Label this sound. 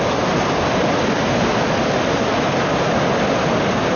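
whitewater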